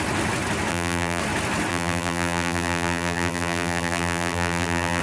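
Replacement Toyota engine idling steadily, warmed up after about ten minutes of running.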